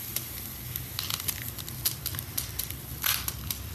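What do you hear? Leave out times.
An apple being crushed in one bare hand: skin squeaking and rubbing under the fingers with scattered small cracking clicks as it gives way.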